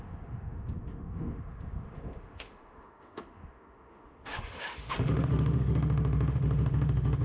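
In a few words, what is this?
ATV engine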